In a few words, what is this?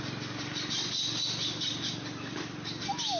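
animal call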